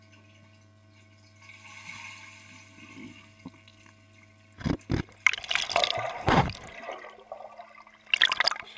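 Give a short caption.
Water in a swimming pool picked up by an action camera held underwater: a faint steady hum with a few small splashes and water movements.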